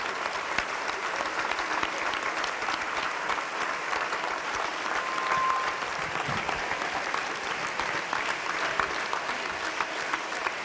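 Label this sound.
applause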